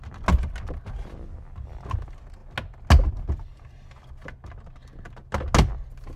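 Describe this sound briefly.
Retaining clips of a 2012 Ford F-250 Super Duty's dash trim bezel snapping loose as the panel is pried off by hand: a series of sharp clicks and pops, about six.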